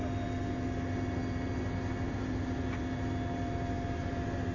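Steady cabin noise of a Mi-8MTV-1 helicopter in flight, heard from inside the cockpit: a loud low rumble from the rotor and twin turboshaft engines, with a constant whine over it.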